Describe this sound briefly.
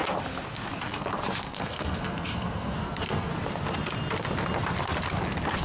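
Thin clear plastic takeaway bento container being handled and its lid pressed shut.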